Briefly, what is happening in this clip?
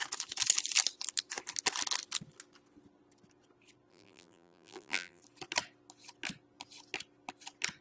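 Foil trading-card packs being cut open with scissors and torn apart, the wrappers crinkling, in a run of short rasping bursts.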